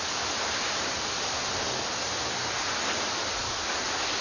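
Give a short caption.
Water from a knocked-off fire hydrant blasting straight up in a tall geyser and showering back down, a steady loud rush.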